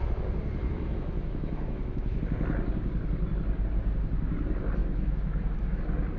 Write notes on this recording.
Next to the reservoir, Traffic sound, Bird sound, Helicopter